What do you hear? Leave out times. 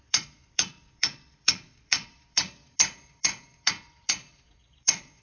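Hammer tapping a large socket held over a Fox-body Mustang's front hub to drive the wheel-bearing dust cap on.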